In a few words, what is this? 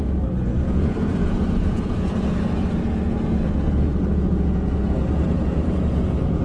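bus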